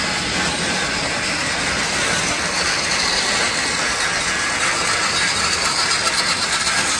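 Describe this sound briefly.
Battery-powered TrackMaster toy train's motor and gearbox whirring steadily as it pulls its coaches along plastic track, with a light ratcheting rattle.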